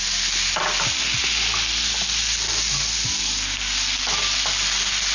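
Capsicum and garlic frying in a hot pan, a steady sizzle, with a few knocks of a utensil against the pan as it is stirred, the sharpest about half a second in.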